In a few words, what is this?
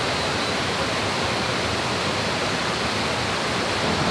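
stream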